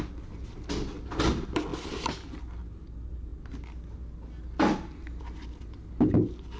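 A cardboard trading-card box with a foam insert being handled and opened: rustling and scraping for a second or so, then a sharp knock about five seconds in and two quick knocks near the end.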